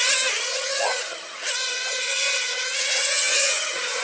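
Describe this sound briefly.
Several radio-controlled model racing cars running on the track, their high-pitched motors overlapping and repeatedly rising and falling in pitch as the cars accelerate and slow through the corners.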